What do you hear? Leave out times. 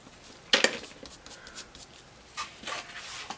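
Hands pressing down and handling paper pieces on a scrapbook page.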